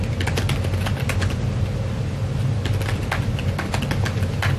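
Aggressive typing on a computer keyboard: quick, irregular runs of key clicks with a short pause near the middle. A low steady hum lies underneath.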